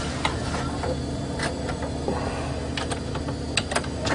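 Computer keyboard keys clicking as 'b:' is typed at a DOS prompt and Enter is pressed to switch to the floppy drive: a handful of sharp, unevenly spaced clacks, the loudest few near the end, over a steady low hum.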